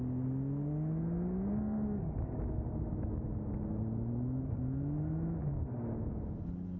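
Yamaha snowmobile engine running under way, its pitch climbing and dropping back twice as the throttle is worked, about two and about five and a half seconds in, and steady in between.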